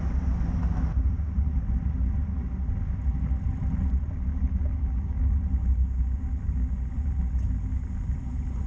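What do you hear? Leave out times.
Steady low rumble of wind buffeting the microphone of a camera carried on a moving bicycle, mixed with road noise.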